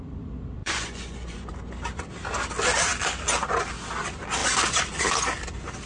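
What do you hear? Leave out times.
Hands working at a kitchen counter: scattered light knocks and clicks.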